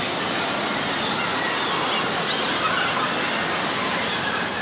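Steady rushing-water noise filling an indoor water park's pool hall, with faint distant children's shouts now and then.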